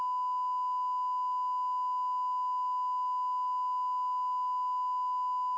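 Steady 1 kHz sine-wave test tone, the line-up reference tone that accompanies colour bars.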